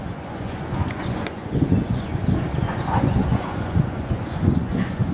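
Wind buffeting the camera microphone in uneven gusts, with faint high chirps above it.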